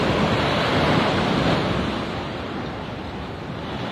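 Surf breaking on a sandy beach: a steady rushing wash of waves that eases off after about two seconds.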